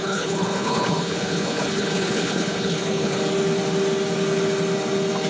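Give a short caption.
Vacuum paving machine running: a steady, unbroken engine drone with a constant hum.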